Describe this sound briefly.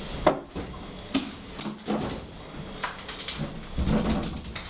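Knocks and thumps of a person clambering in through a window frame and onto a folding camp bed.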